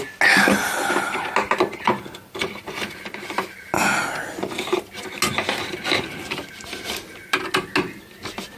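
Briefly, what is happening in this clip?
Scattered clicks, knocks and rubbing as a power cord and wiring are handled inside a wooden record-player cabinet.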